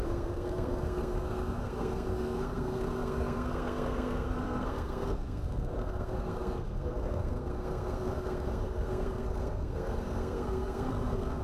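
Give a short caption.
Desert race car's engine running hard at speed, heard from inside the cockpit, with a steady high drone over a heavy low rumble.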